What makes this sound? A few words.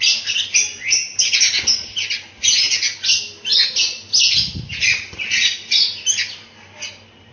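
bulbul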